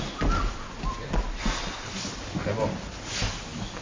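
A heavy thud about half a second in as a man collapses onto the tatami judo mats, knocked down, followed by a few softer knocks and shuffles on the mat.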